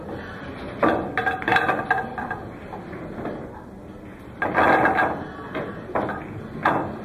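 Pool balls clacking together as they are gathered and packed into a triangle rack on a pool table. Sharp clacks come in small groups, the densest cluster about four and a half seconds in.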